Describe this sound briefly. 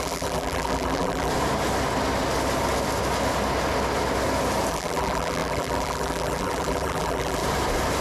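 Stone slinger truck throwing 3/4-inch crushed stone down the trail: a steady shower of gravel landing on the pile, over the machine running steadily.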